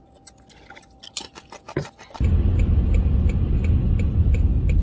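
A quiet room with a few small clicks and a sharp knock about two seconds in, then from about two and a half seconds in a steady low rumble of road traffic on a wet city street.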